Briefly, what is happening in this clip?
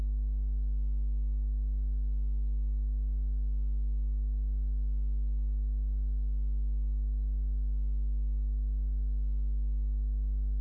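Steady electrical mains hum: a low buzz with a ladder of overtones, picked up by the recording.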